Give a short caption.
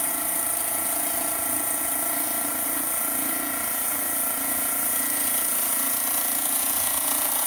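Nami electric scooter's front hub motor spinning its PMT Stradale tyre against paving stones in a smoking burnout: a steady motor whine over tyre-scrubbing hiss.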